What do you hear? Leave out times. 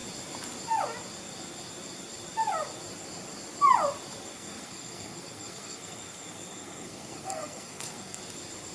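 Baby macaque giving short, thin cries that each fall quickly in pitch, about seven of them spread through the stretch.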